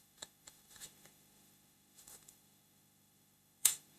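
Scissors snipping a clothing tag off a cloth onesie: a few faint, scattered snips and clicks, then one sharper click near the end.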